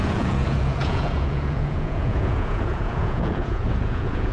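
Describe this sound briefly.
Street traffic heard from a moving bicycle, over a steady low rumble of wind on the microphone and road noise.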